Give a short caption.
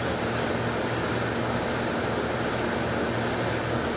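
Crickets or similar insects: a steady high-pitched trill.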